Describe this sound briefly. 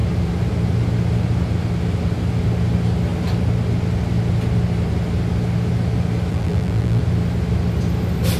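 Cabin of a Nova Bus LFS hybrid-electric city bus under way.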